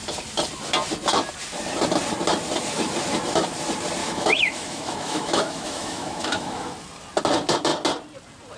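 Noodles sizzling in hot oil in a wok while a metal wok ladle scrapes and clanks against the pan, tossing them. A quick run of clanks comes near the end, after which the sizzle drops.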